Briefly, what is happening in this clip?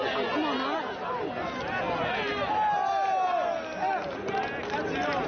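Spectators chattering, several voices overlapping into an indistinct babble with no clear words.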